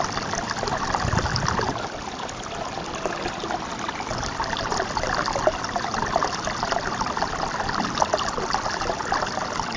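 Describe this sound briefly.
Thin stream of water pouring from a black hose fitting into a shallow pond, a steady splashing trickle.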